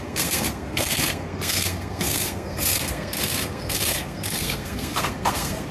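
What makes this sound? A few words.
footsteps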